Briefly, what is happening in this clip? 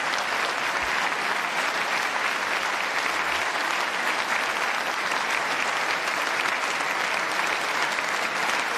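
Large audience applauding in a long standing ovation: dense, steady clapping that holds at one level without letting up.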